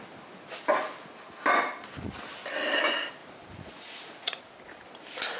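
Kitchen handling noises: a few separate knocks and clinks of dishes and cutlery on a wooden worktop, the loudest a little over a second in, with a spoon ticking against a small ceramic pot near the end.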